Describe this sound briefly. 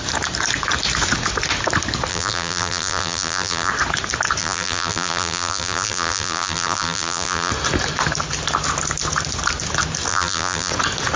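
Raccoon eating apple sauce: a steady run of small wet clicks and smacks from its mouth as it licks and chews.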